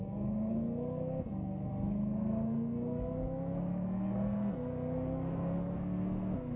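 BMW E92 M3's S65 V8 with a valved Valvetronic Designs exhaust, heard from inside the cabin while accelerating through the gears. The engine note climbs steadily and drops sharply at three upshifts, about a second and a half, four and a half and six seconds in.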